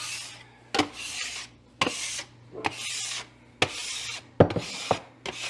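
Metal bench scraper scraping flour and dried dough off a kitchen countertop in repeated strokes, about one a second, each starting with a sharp click as the blade meets the counter and followed by a short rasp.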